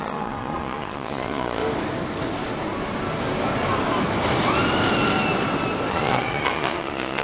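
Intamin launched roller coaster train rushing along its steel track, with an electric whine that rises and holds about four and a half seconds in, typical of the linear synchronous motor launch sections.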